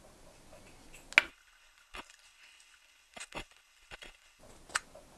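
Three sharp clicks of small metal lighter parts being handled, the first by far the loudest, with faint rustling of fingers between them.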